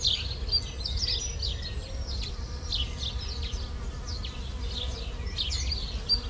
Fruitlands, Malvern, UK - Birds, Bees, 2 Trains and a Car
Recorded outside the front window with Sound Devices 744 and a pair of DPA 4060 Omni Mics. Loads of Bee's buzzing in the bush and some birds. A train pulls up to wait by the tunnel through the Malvern Hills, a car drives past then another train.